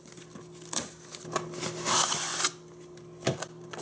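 Cardboard toy box being opened by hand: a sharp click at the start, a few smaller knocks, and a longer rustling, tearing sound about two seconds in as the glued flap and packaging are pulled apart, over a low steady hum.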